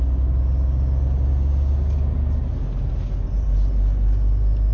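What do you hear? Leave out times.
MAN TGX 470 truck's straight-six diesel running under way, heard from inside the cab as a low, steady drone.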